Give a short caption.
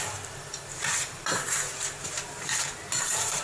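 Steel spoon scraping and clinking against a stainless steel bowl as a crumbly mawa (khoya) mixture is stirred and mashed, in irregular scrapes and taps.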